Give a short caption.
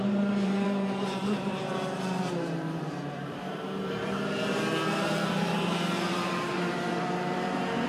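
Racing kart engines running hard as two karts race close together.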